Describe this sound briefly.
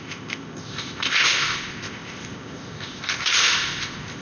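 Pages of a print magazine being turned one after another.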